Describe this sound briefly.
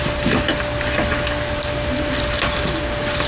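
A utensil stirring thick brownie batter in a glass bowl: soft squelching of the batter with light, irregular clinks of the utensil against the glass.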